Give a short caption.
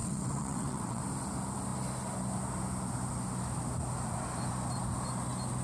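Insects droning in a continuous high-pitched chorus, over a steady low hum.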